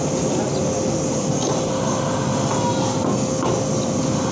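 Three sharp knocks on a work table as a knife and stacks of thin rumali roti wrappers are cut and squared, over a steady background hum.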